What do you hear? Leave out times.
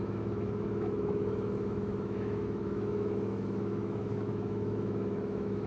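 A ship's engine running steadily, an even low hum at a constant pitch with no change in speed.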